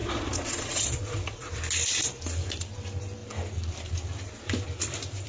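Corn tortillas being torn by hand at the table: a few short, soft rasps, the clearest about a half and two seconds in, over near silence.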